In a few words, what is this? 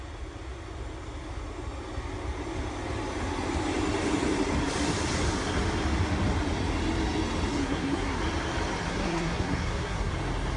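diesel train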